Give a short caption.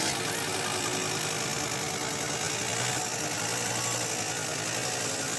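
Steady engine noise from a vehicle running nearby.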